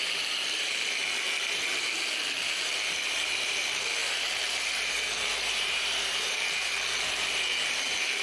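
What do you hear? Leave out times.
Dual-action polisher with a foam pad running steadily against car paint: a continuous motor whine and pad hiss during a machine-polishing paint enhancement.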